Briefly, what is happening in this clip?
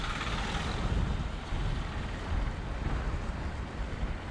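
Inside a moving vehicle on a wet road: steady low rumble of engine and tyres with wind buffeting the microphone.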